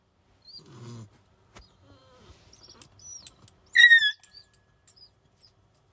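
Dog whining in short high-pitched squeaks, the loudest and longest about three and a half seconds in.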